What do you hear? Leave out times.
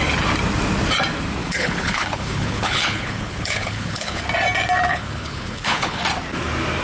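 Steel lids and utensils clinking and knocking against small dosa pans over gas burners, in scattered strokes, with batter sizzling on the hot pans. A low hum of street traffic runs underneath.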